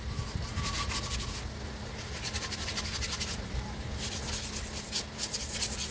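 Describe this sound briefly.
A hand tool scraping against the front brake caliper bracket and disc in uneven runs of short strokes, cleaning off the brake surfaces.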